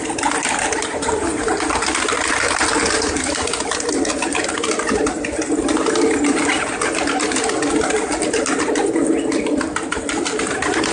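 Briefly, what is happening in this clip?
A large flock of Gulgasht pigeons cooing together in a continuous, overlapping chorus.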